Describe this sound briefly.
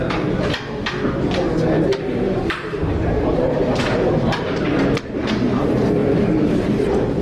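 Background voices talking, with scattered short, sharp clicks throughout.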